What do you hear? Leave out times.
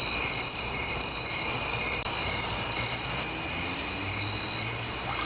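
Night insects, crickets, chirping in a steady high chorus.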